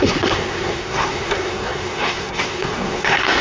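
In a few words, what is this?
food handling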